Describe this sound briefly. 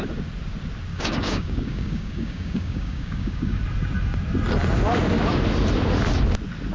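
Footsteps of someone walking a dirt and gravel path, with scattered clicks and rustles over a low rumble of wind on the microphone.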